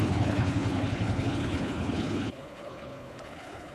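A motor vehicle engine running close by, a steady low drone, which stops abruptly about two and a half seconds in, leaving faint street background.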